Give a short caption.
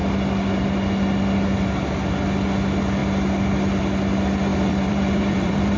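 CLAAS Lexion 760 combine harvester's diesel engine running steadily, a continuous low hum with an even pitch.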